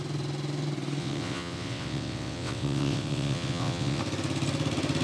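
A small engine running steadily and faintly, slowly getting louder toward the end.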